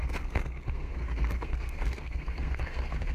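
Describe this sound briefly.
Rushing water spray and wind buffeting a camera carried in a water-ski pyramid under tow, over a steady low rumble.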